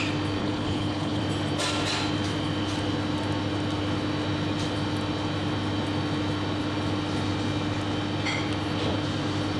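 Steady drone of commercial kitchen ventilation, an even hum with a constant tone, broken by a few brief light taps, the clearest about two seconds in.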